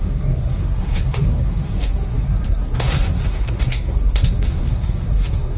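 Soft scrapes and rustles of a trading card and a clear plastic card holder being handled with gloved hands: about six short scrapes, the longest a little after two and a half seconds in, over a steady low hum.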